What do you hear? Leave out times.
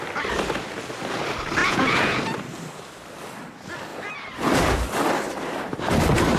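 Bodies sliding and scraping over snow.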